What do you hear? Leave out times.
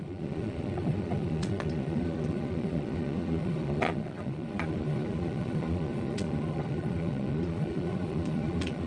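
A steady mechanical hum, with scattered light clicks and taps from chopsticks and fingers against a plate as banana pieces are rolled in breadcrumbs.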